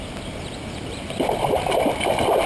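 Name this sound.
fish splashing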